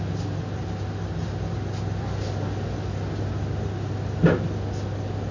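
A steady low hum of a running electric appliance, drying a wet mattress, with one dull knock about four and a half seconds in.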